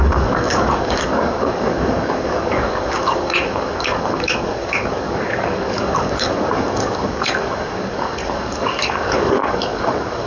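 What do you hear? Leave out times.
Close-miked chewing of food with the mouth closed: quiet wet chewing sounds broken by many small sharp clicks.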